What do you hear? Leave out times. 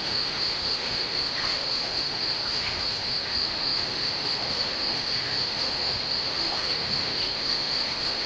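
Crickets chirping in a steady, rapidly pulsing chorus over the even hiss of falling rain.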